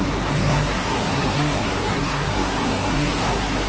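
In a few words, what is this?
boat engine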